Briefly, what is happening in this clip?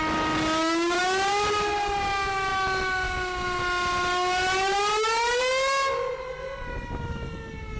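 SS Shieldhall's steam foghorn (steam whistle) blowing in salute to a passing cruise ship.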